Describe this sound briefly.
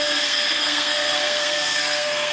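A power saw running and cutting steel, a loud steady grinding noise with a few held tones.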